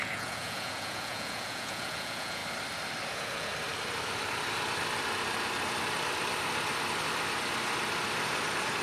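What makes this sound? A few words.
car engine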